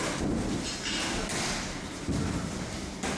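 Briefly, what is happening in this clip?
Boxing gloves landing punches during sparring.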